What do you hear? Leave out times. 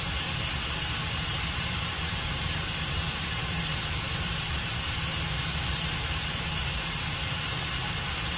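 Air blowing steadily up through a fluidized bed of white powder in a clear column: a steady rushing hiss over a low rumble.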